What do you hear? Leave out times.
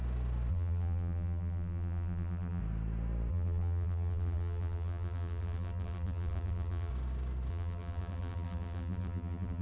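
Heavy tow truck's diesel engine running as it drives slowly down a steep narrow road, with a deep steady drone whose pitch changes a few times as the driver eases on and off the throttle.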